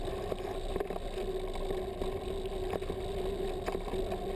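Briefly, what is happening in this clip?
Mountain bike rolling fast down a dirt trail: a steady rush of tyre and wind noise on a handlebar-mounted camera, with frequent small rattles and clicks from the bike over the rough ground.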